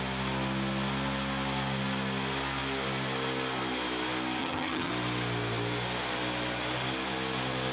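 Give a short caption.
Supermoto motorcycle doing a burnout: the engine is held at high revs while the rear tyre spins against the floor. The sound stays loud and steady.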